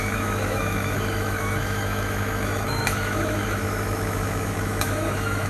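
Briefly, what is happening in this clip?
Cheap 40 W CO2 laser cutter running as it etches 3 mm MDF: a steady mechanical hum, with a few sharp clicks here and there while the laser head moves over the sheet.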